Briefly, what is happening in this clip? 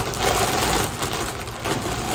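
A large clear plastic packaging bag crinkling and rustling as it is pulled open and handled, with sharp crackles throughout.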